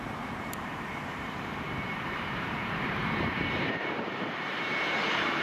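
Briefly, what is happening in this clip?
Airbus A320neo jet airliner on final approach, its engine noise growing and passing close overhead.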